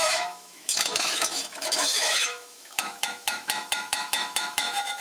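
Slotted metal turner scraping and sloshing through chicken broth in a metal stockpot. About three seconds in it turns to a quick run of metal clinks against the pot, about six a second, as the lifted chicken is drained.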